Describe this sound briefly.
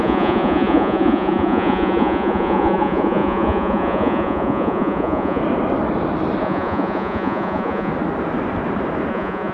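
Jet airliner engines.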